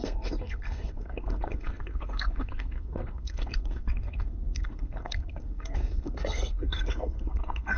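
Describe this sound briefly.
Close-up mouth sounds of eating: wet chewing, biting and lip smacks on braised meat and rice, in quick irregular clicks over a steady low hum.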